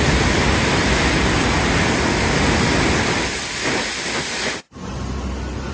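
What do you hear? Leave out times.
Loud, steady rush of brown floodwater churning in a white-water torrent, swollen by water released through opened tank spillway gates after days of rain.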